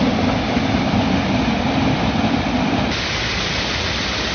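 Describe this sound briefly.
Waterfall water falling and splashing: a steady rush.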